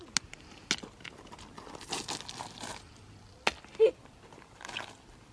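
Feet crunching on loose gravel and stones clicking together as rocks are picked up and thrown, with a few sharp clicks. About four seconds in there is a short, loud pitched sound, the loudest moment.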